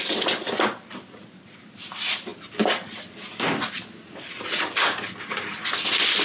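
Sheets of scrapbook cardstock and finished layout pages being picked up, slid across a table and set down: a run of irregular papery swishes with a few light taps, the broadest swish near the end.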